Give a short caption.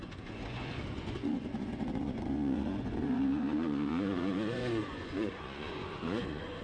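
Motocross bike engine being ridden hard around a dirt track, its pitch rising sharply on each burst of throttle and falling back as the rider shifts or rolls off, over and over.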